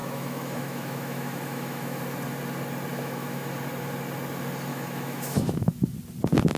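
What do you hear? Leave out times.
Rival microwave oven running with a steady hum while it cooks.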